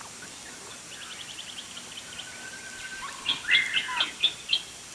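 Wild birds calling in the woodland: a faint rapid trill, then a drawn-out whistle, then a run of sharp chirps and a louder whistled note about three and a half seconds in.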